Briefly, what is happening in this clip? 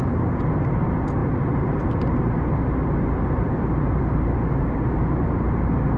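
Steady cabin noise of an Airbus A321neo heard from a window seat: an even rush of engine and airflow noise, deep and unchanging in level.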